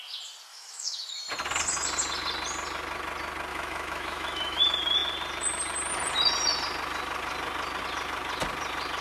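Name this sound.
tractor engine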